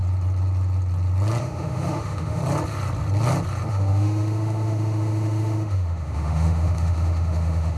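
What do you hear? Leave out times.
1988 Ford Mustang engine on a cold start.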